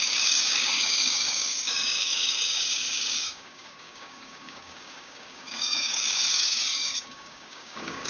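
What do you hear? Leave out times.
Steel knife blade held against a large motor-driven rotating grindstone: three loud hissing grinding passes over the steady hum of the turning wheel.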